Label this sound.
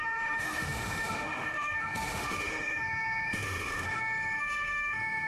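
siren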